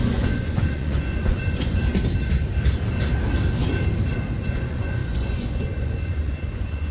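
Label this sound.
freight train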